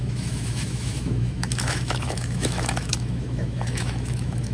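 Grocery-store background: a steady low hum with scattered light clicks and crinkles, and faint voices.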